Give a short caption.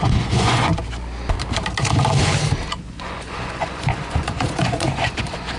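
Handling noise from pushing yellow Romex cable into a plastic electrical box: scattered clicks and knocks with short stretches of paper-faced insulation rustling.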